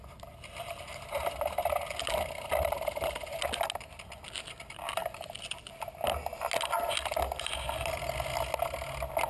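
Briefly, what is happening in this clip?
Mountain bike being ridden, heard from a camera mounted on the bike: steady tyre and wind noise with frequent sharp clicks and rattles from the bike and mount.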